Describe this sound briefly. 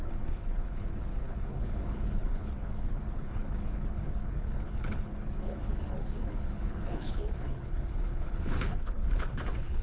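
Electric VDL Citea city bus driving, heard from inside.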